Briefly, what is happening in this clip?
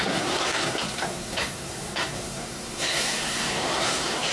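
Bedclothes rustling and soft knocks as a person shifts and climbs out of bed.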